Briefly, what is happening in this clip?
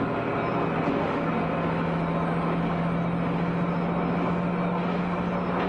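Aizu Railway AT500-series diesel railcar heard from inside while running: steady wheel and track rumble under the low hum of the diesel engine.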